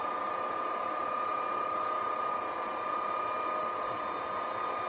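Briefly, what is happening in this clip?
Fumeo hd 2000 16mm film projector humming steadily, with a few sharp clicks from its controls.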